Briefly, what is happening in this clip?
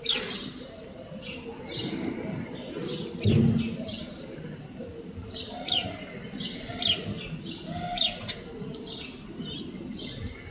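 Small garden birds chirping: many short, sharp, falling chirps in an irregular stream.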